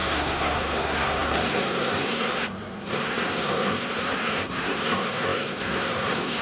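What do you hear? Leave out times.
Small electric bench motor running an abrasive wheel on its spindle, sanding a wooden spoon. A steady motor hum sits under a harsh rasping hiss that breaks off briefly many times as the wood is lifted from the wheel and pressed back on.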